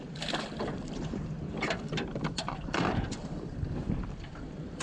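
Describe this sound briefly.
Wind and water noise around an aluminum jon boat, with scattered knocks and clatter of gear against the hull.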